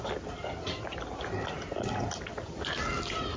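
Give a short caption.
Close-miked eating sounds of someone eating curry: wet chewing, lip smacks and quick clicks of the mouth, going on without a break.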